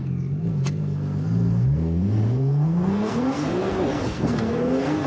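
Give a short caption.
Nissan GT-R R35's twin-turbo V6 heard from inside the cabin, accelerating hard through the gears: the engine note climbs and drops back at each upshift.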